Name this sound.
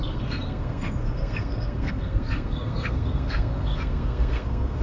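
fishing reel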